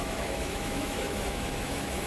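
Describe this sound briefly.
Jet airliners on a rain-soaked runway, heard through terminal glass.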